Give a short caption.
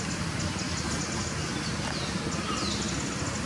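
Outdoor natural ambience: a steady high, rapidly pulsing insect trill.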